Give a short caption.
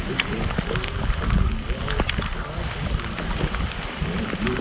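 Low rumbling wind buffeting the microphone, with many scattered sharp ticks and a low murmuring voice.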